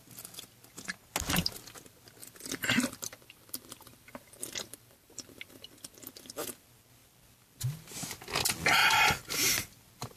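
A man drinking a long swig from a 40-ounce glass bottle of malt liquor: faint gulps, swallows and small clicks of the glass bottle, then louder breathing and mouth sounds about seven and a half seconds in, after the bottle comes down.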